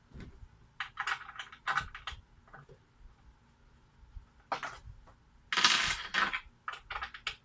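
Small metal parts clinking and rattling in several short clusters of clicks, the longest and loudest about six seconds in.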